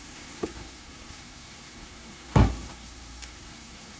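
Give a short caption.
Water pouring steadily from a plastic jug onto the potting soil of a houseplant.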